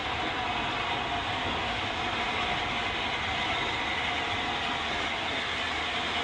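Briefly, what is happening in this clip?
A2 pacific steam locomotive 60532 Blue Peter and its train of carriages rolling slowly into a station. It grows steadily louder as it draws near and reaches the listener.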